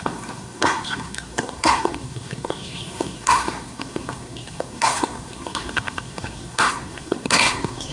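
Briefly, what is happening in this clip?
Close-up eating sounds of soft chocolate agar pudding with vanilla custard.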